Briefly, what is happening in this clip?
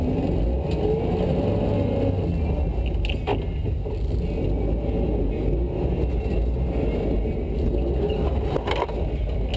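Jeep engine running at crawling speed on a rocky trail, its revs wavering up and down.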